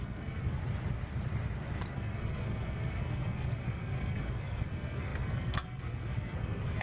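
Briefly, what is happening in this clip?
Steady rumble of road traffic.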